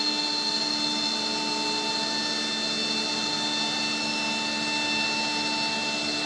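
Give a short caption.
Multi-spindle CNC router machining a wood panel: its spindles give a steady high-pitched whine over the even rush of cutting and dust extraction, unchanging throughout.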